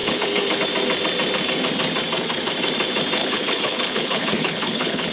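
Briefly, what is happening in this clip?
Jones 104 electric sewing machine stitching fast through thick layers of denim, a quick, steady needle clatter.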